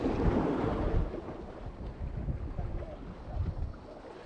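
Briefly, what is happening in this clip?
Wind buffeting the microphone aboard a fishing boat at sea.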